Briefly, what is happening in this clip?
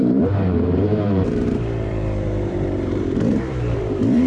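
Two-stroke KTM enduro bike engine revving up and down hard and repeatedly under throttle as it is worked through mud and roots.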